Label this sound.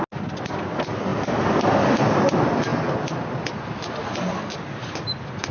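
hammer strikes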